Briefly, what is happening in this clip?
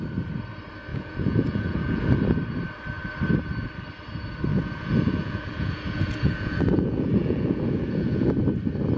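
Boeing 747-400's four jet engines running at taxi power as the aircraft moves along the runway: a low rumble that swells and dips, with a steady high whine over it.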